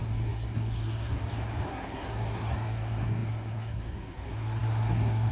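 Small waves washing gently onto the beach from a calm sea, over a steady low drone like a distant engine that dips briefly about four seconds in.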